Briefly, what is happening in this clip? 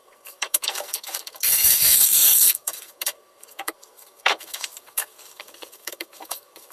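Scattered knocks and clatter of lumber and tools being handled during stud-wall framing.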